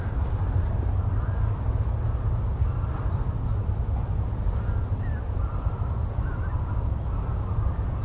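Boosted outdoor ambience from a Tascam Portacapture X6's built-in microphones: a steady low rumble and hiss with faint bird calls now and then. Just before the end it cuts to a much quieter room.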